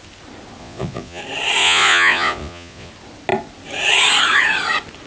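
Kitchen knife stropped by hand on a leather block loaded with 3-micron diamond emulsion, deburring the edge: two long scraping strokes, each begun with a light tap as the blade is set down flat on the leather.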